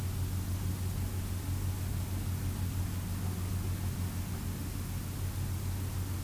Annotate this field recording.
On the World Listening Day of 2012 - 18th july 2012. From a soundwalk in Sollefteå, Sweden. Boats in the river Ångermanälven in Sollefteå. WLD